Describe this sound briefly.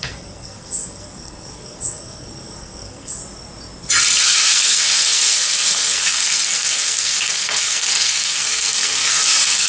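Masala-coated catla fish steaks shallow-frying in hot oil in a flat pan.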